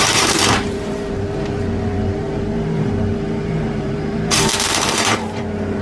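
Stick-welding arc crackling in two short bursts of about a second each, one just after the start and one about four and a half seconds in, as a small part is tack-welded; a steady low hum runs underneath.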